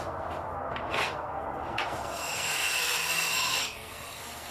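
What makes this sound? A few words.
file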